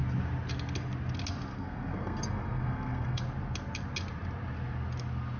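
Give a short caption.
Scattered small metallic clicks and rubbing as hands work a screw and its parts into place on the motorcycle's frame, over a steady low hum.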